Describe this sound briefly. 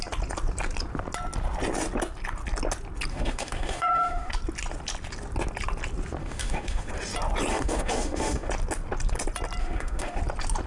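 Close-miked eating sounds of a person chewing, sucking and slurping spicy braised soft-shell turtle: wet, irregular smacks and squelches from the gelatinous skin and meat.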